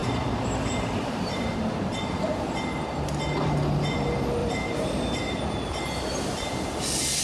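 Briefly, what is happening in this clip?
Diesel work locomotives running as they slowly haul subway cars along yard track, the engine drone swelling and easing.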